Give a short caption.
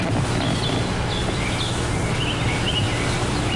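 Birds chirping in short, repeated calls over a steady low hum and hiss.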